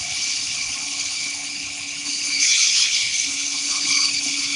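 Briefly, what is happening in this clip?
A woodworking machine runs steadily on a long timber being shaped into a temple flagstaff, with a low steady hum under an even high hiss.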